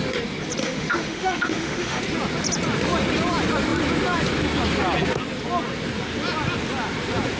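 Indistinct chatter of several overlapping voices over a steady low outdoor rumble, with a few sharp clicks.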